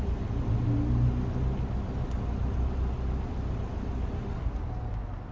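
Subaru Impreza WRX STi Version V (GC8) turbocharged 2.0-litre flat-four heard at the exhaust tailpipe, idling with a low, uneven rumble as it settles after a rev. It grows gradually quieter, fading most near the end.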